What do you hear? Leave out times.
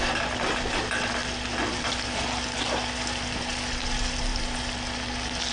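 Thick steak searing in a hot cast-iron skillet on a wood stove.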